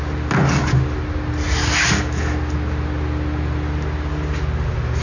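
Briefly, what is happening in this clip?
Drywall knife clacking and scraping against a metal mud pan as joint compound is loaded.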